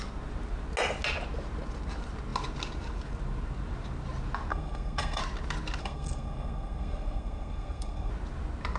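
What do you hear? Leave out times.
Pieces of an aluminium camping cookware set handled and knocked together: scattered light knocks and clinks as pots, bowls, a spoon and a bamboo spatula are picked up and set down.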